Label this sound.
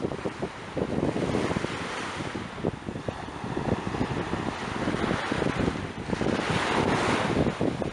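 ocean waves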